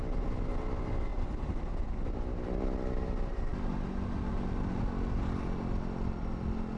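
Yamaha NMAX scooter's single-cylinder engine running at road speed over a steady low rumble. The engine pitch rises and falls twice, then holds steady from about three and a half seconds in.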